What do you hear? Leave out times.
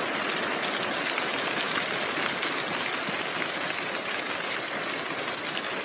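Chorus of insects calling.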